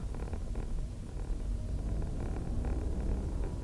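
Tata Altroz's naturally aspirated three-cylinder petrol engine running as the car drives, heard inside the cabin as a steady low rumble mixed with road noise.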